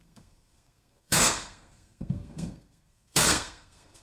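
Pneumatic flooring nailer struck with a mallet, firing twice about two seconds apart, driving fasteners through a white oak floorboard. Each firing is a loud, sharp bang that fades off; between them come two softer knocks as the nailer is set on the board again.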